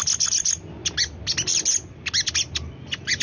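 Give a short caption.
Male sunbird (sogon) singing.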